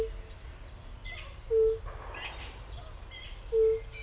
Kormoranów, Siemianowice Śląskie - toads, shots, runners, drone
sitting at the edge of a shallow pond, listening to the fire-bellied toads calling, distant announcements of a short marathon, a bit later the runners passing by, a drone appears, shots all the time
(Sony PCM D50, DPA4060)